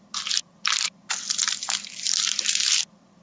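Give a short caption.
Makeup being crushed and scraped by hand with close-miked crunching.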